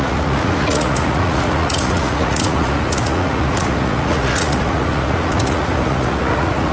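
Light, irregular metallic clicks as the fill plug of the Ford Explorer's transfer case is screwed in by a gloved hand, over a steady low hum.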